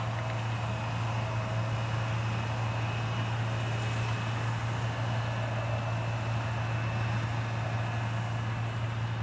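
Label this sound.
combine harvester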